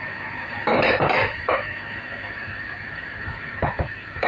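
Kitchen bowls and dishes being handled: a cluster of four light clinks and knocks about a second in, then three fainter ones near the end, over a quiet room background.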